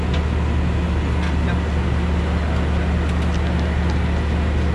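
Diesel locomotive idling with a steady low hum, heard close up at the coupling, with a few faint clicks from work on the coupler and hoses.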